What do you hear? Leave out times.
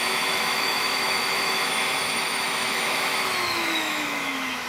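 Food processor motor chopping fresh mint leaves.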